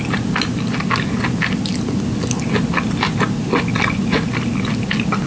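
Close-miked chewing of a mouthful of soft sushi roll topped with tomato 'tuna': small, irregular wet mouth clicks and smacks over a low steady hum.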